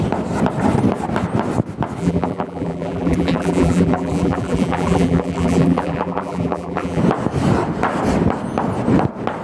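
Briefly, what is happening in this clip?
Chalk writing on a blackboard: a steady run of quick taps and scratches as the chalk strokes out letters and symbols.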